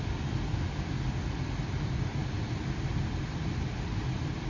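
Steady low hum and air noise from the electric car's cabin climate system, with no change anywhere in it: the AC compressor does not kick on, which the owner takes as no sign of the compressor running.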